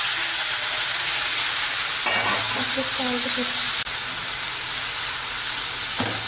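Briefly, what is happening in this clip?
Chopped tomatoes and onions sizzling in hot oil in a metal kadai, a steady frying hiss with a few light clicks of stirring.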